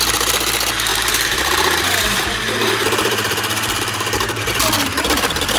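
Electric whisk running steadily, its motor whirring as the wire balloon whisk beats egg whites in a ceramic bowl, the wires rattling rapidly against the bowl. The egg whites are still only part-whipped.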